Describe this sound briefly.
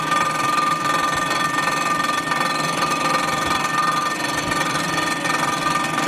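Storm Vulcan Blockmaster 85B resurfacing machine running, its wheel taking a two-thousandths cut across the deck face of a Jeep 258 cylinder head on slow speed for a fine finish. A steady machine noise with several steady high tones.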